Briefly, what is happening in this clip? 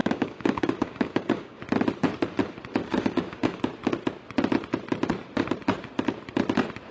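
Aerial fireworks display.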